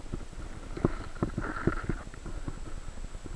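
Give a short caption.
Muffled underwater sound picked up through a camera's waterproof housing: water gurgling over a low rumble.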